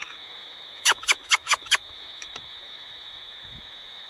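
A faint, steady, high-pitched trill of night insects, with a quick run of about five short, sharp clicks about a second in.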